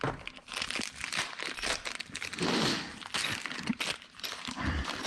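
Plastic packaging crinkling and rustling as parts of a rolling stool are unwrapped, with scattered clicks and light knocks; the loudest rustle comes about three seconds in.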